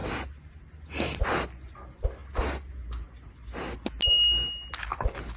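A dog breathing noisily through its nose while asleep, short rasping breaths about once a second. Several sharp clicks, and a short high ding a little over four seconds in.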